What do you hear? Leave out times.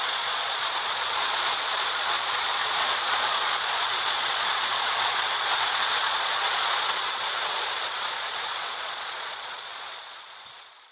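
Several Marx tinplate toy trains running together on three-rail metal track.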